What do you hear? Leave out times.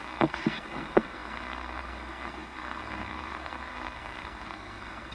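Portable radio used as a ghost box, sweeping through stations: hiss and low hum broken by short clicks as it jumps from station to station.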